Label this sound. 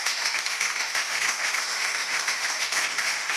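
applause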